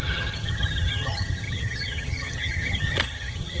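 A single sharp strike about three seconds in: a nine-iron bunker shot, the club cutting through the sand and hitting the ball. Wind rumbles on the microphone throughout.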